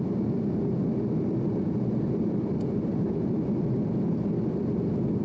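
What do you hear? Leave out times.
Steady cabin noise of an Airbus A330-300 airliner in flight: an even, deep roar of jet engines and airflow heard from inside the passenger cabin.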